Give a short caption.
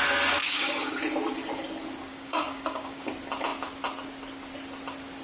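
Small battery-powered electric transfer pump running.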